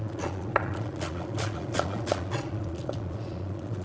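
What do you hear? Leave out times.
Chef's knife shredding iceberg lettuce on a wooden chopping board.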